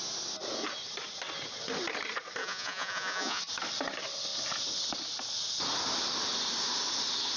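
Skateboard on concrete and a metal stair handrail: a run of sharp clacks and knocks as the board is popped, hits the rail and clatters down, stopping about five seconds in. A steady hiss then takes over.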